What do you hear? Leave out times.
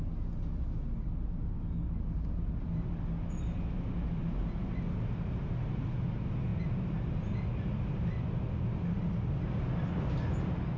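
Cabin running noise of a 500 series Shinkansen.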